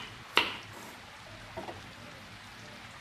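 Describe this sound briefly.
Kitchen knife slicing an onion on a wooden cutting board: about six sharp, irregularly spaced knocks as the blade goes through and strikes the board.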